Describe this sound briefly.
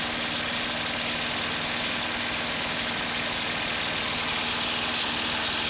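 Petrol rotary lawnmower's single-cylinder Briggs & Stratton engine running loud and steady at a constant speed, heard close up.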